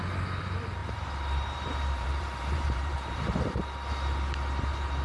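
A fire truck's engine runs steadily, a low rumble with a faint steady whine over it, while its pump feeds the hose lines. A few brief knocks come around the middle.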